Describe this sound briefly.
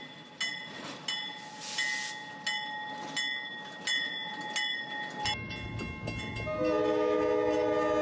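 Diesel locomotive air horns sounding chords of several tones at grade crossings, in spliced clips. A long horn blast opens, and a crossing bell dings steadily with short horn blasts.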